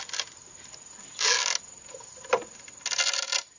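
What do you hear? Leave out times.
A chisel being knocked into a green bamboo pole to cut a slot.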